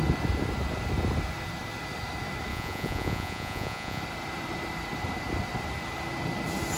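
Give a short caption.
New York City subway train running through the station.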